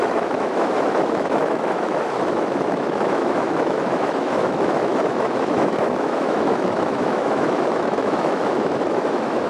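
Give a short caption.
Steady, loud rush of wind over the microphone mixed with engine and water noise from a powerboat running fast across choppy water.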